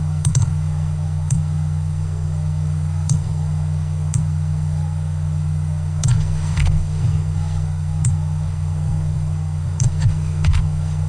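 Computer mouse and keyboard clicks, about a dozen sharp clicks at irregular intervals, some in quick pairs, over a steady low electrical hum.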